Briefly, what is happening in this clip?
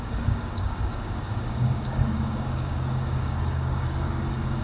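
Steady high-pitched chorus of crickets on a single unbroken tone.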